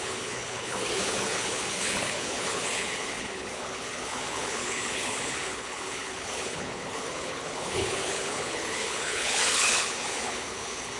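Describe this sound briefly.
Radio-controlled drift cars sliding around an indoor track.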